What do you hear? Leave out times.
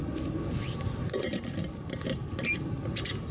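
Handling noises beside a small wood-burning camp stove.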